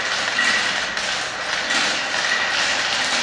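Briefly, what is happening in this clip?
Many small plastic balls rolling and clattering through a transparent plastic marble run, spinning around swirl funnels and dropping through tubes: a dense, steady rattle of small clicks and taps with light pings.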